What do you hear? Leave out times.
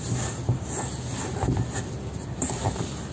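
Hands pressing and kneading crumbly cookie dough in a stainless steel bowl: faint rubbing and scraping, with a few light knocks against the bowl.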